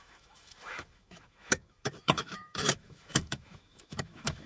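Metal armrest bracket being handled and positioned, giving a quiet rustle at first, then a run of sharp clinks and knocks, about ten, in the second half.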